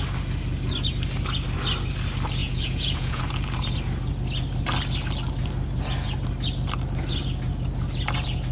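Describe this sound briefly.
Small birds chirping in many short, high notes over a steady low hum, with cattle drinking at a water trough.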